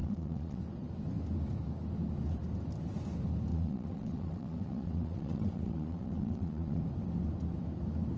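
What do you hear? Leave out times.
Car driving on a snow-covered road, picked up by a dashcam inside the cabin: a steady low rumble of engine and tyres.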